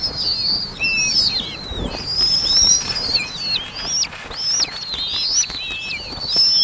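Ferruginous hawks calling: a run of high, squealing calls that overlap and bend up and down in pitch, as an adult flies in to the nestlings with prey.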